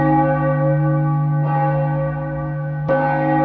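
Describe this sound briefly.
Church bell tolling steadily.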